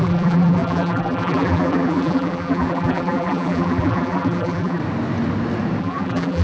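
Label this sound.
traffic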